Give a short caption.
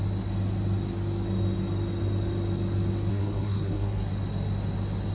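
Refrigerated gelato display cabinet's cooling unit running with a steady low hum and a thin high whine.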